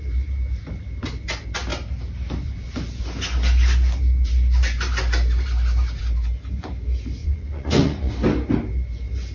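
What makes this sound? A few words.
dog claws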